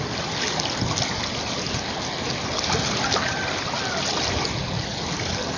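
Steady rush of a fast-flowing river running over rocks, an even wash of water noise with no break.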